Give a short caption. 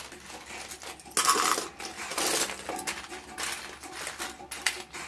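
Loose plastic Lego pieces clicking and clattering against each other and the tabletop as hands rummage through and sort a pile.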